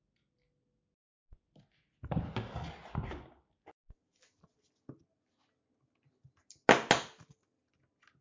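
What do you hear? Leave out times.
Hand tools and chainsaw parts handled on a wooden workbench.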